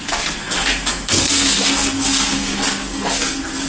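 Flip-flop footsteps slapping on a laminate floor as someone walks across a room. A steady low hum starts about a second in.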